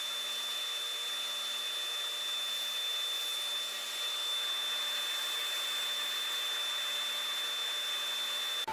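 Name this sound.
scroll saw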